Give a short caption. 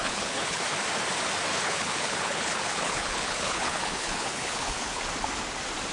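Small waterfall on a rocky creek: water cascading and splashing down between granite boulders in a loud, steady rush.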